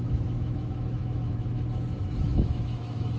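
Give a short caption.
A vehicle engine idling steadily with a low, even hum.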